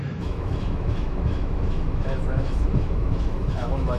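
Passenger train running, heard from inside the coach as a steady low rumble of wheels on the track, with faint voices in the background.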